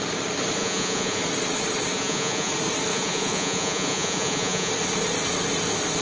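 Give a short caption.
Large vertical band sawmill running steadily, its blade sawing lengthwise through a mahogany log.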